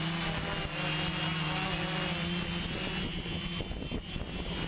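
TBS Discovery quadcopter's motors and propellers buzzing steadily in flight, heard through the onboard GoPro's microphone, with a brief dip in level about four seconds in.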